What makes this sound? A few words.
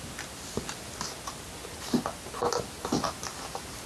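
playing cards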